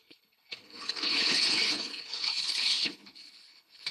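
Fly ash brick mix being tipped from a metal pan and scraped into the steel mould of a manual brick-making machine: a gritty scraping rush of about two seconds, starting about a second in, then a few light knocks.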